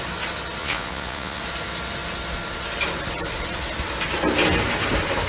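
Heavy eight-wheel tipper truck's diesel engine running steadily while its raised body dumps a load of rock, with the rock spilling out. A louder rush about four and a half seconds in.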